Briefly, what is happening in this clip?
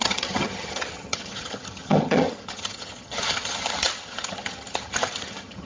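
Bubble wrap being pulled open and handled by hand, crinkling and crackling irregularly.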